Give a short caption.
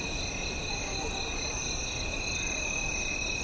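Crickets chirping in a steady high trill, slowly growing louder.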